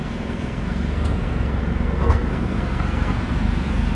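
A car tailgate being unlatched and swung open, with a short click about two seconds in, over a steady low rumble.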